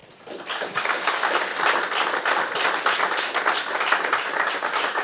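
Audience applauding: many hands clapping, swelling up about half a second in and then holding steady.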